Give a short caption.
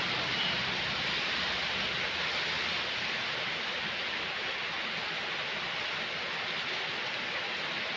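Heavy rain falling steadily on flooded pavement and leaves: a dense, even hiss that holds level throughout.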